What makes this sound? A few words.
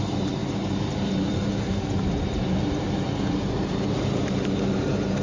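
truck engine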